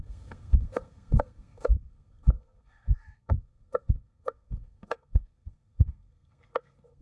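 Kitchen knife slicing peeled potatoes on a wooden cutting board: the blade knocks sharply on the board about two or three times a second, and the cutting stops about six and a half seconds in.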